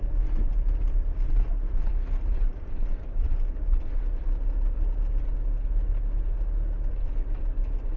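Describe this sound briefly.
Motorhome engine and road noise heard from the cab while driving slowly.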